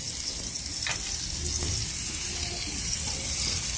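Shrimp, meat and vegetable skewers sizzling on a grill, a steady hiss, with a single short click about a second in.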